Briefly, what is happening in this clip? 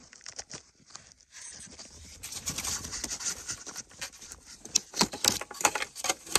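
Plastic clicks, rattling and wire-harness rustling as the yellow locking connectors are unlatched and pulled off an airbag occupant restraint controller.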